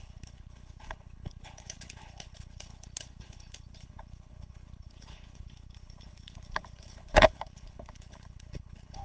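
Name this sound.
paintball marker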